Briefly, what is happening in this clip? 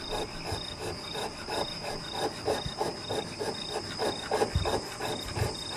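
A hand-held carving blade cutting into the wood of a guqin body in quick, repeated short strokes, with crickets chirring steadily behind.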